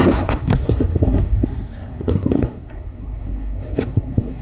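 Scattered knocks and taps of hands handling the wooden rails and parts of a cradle being taken apart, with the loudest knock at the very start.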